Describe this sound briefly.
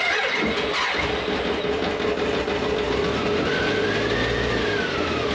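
BMW K1100LT's fuel-injected inline-four engine started on the starter and running, freshly tested after a fuel pump replacement.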